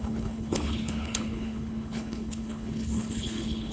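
Clear protective plastic film being peeled off an iMac's edge by hand, with a few sharp crackles and clicks and a short hiss of film tearing away, over a steady low hum.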